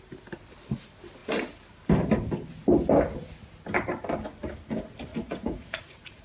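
Handling noises on a kitchen countertop: two knocks as the plastic fuel-gel bottle is set down about one and a half and two and a half seconds in, then a run of small light clicks and rustles as a cardboard matchbox is picked up.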